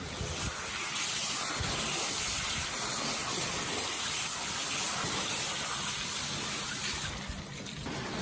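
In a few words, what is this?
garden hose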